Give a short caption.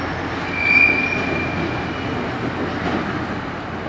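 Stainless-steel Budd-built passenger cars rolling over a steel girder bridge: a steady rumble of wheels on rail.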